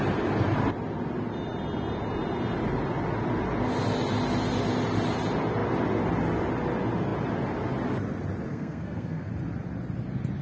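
Road traffic: buses, minibuses, lorries and cars running slowly in a queue, engines idling and moving past as a steady rumble. There is a brief hiss about four seconds in.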